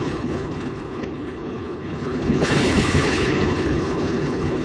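Steady rushing, rumbling noise that swells louder about two and a half seconds in.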